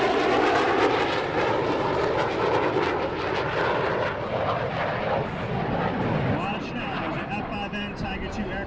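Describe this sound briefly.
Formation of F-5N Tiger II fighters flying past.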